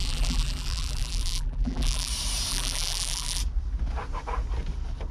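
Aerosol spray can hissing in two long bursts with a short break between, the first stopping about a second in and the second lasting about a second and a half, then a microfiber towel rubbing over the dashboard.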